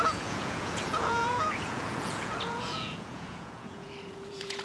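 Geese honking, a few short calls in the first three seconds, over a steady wash of background noise. Near the end a single steady low tone starts and holds.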